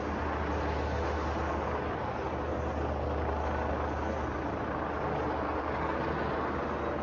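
Loud, steady street noise with a low rumble underneath that weakens about five seconds in.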